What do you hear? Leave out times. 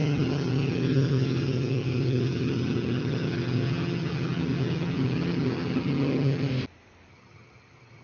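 Heavy truck engines running and revving as trucks wade through floodwater, with the rush of water over them.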